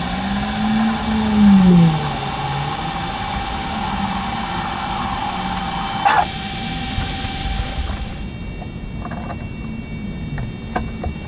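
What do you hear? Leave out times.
Ortur Laser Master 3 laser engraver running: a steady fan hiss with the stepper motors whining, their pitch rising and falling as the head traces curves. A sharp click.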